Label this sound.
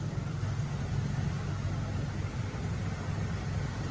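background noise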